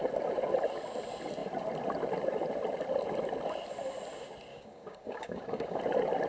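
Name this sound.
scuba regulator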